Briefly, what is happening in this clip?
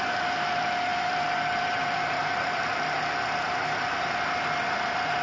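Flexographic label printing press running at speed: a steady mechanical drone with a constant whine over it.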